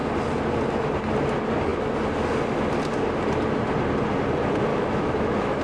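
Car interior noise while driving: engine and road noise heard inside the cabin as a steady drone.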